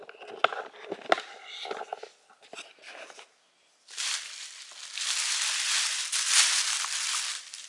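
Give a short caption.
Thin plastic carry-out bag crinkling and rustling as a takeout food container is pulled out of it, in two long loud stretches with shorter rustles between.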